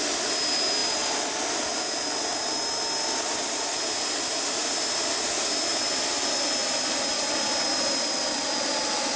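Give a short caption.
Electric fans of a large 3D-printed RC Harrier jump-jet model whining steadily at hovering power, the pitch wavering slightly with throttle.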